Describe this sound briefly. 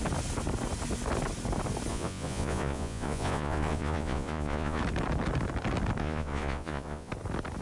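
Heavy wind buffeting the microphone over the rush of wake and spray and the outboard motors of a fast-running rigid inflatable rescue boat.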